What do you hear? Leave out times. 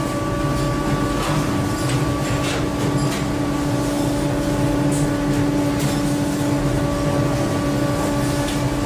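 Steady hum of fish-processing conveyor machinery with scattered knocks and clatter.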